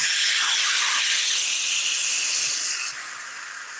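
A man's long, deep breath blown out through pursed lips, a faint steady hiss that fades away after about three seconds.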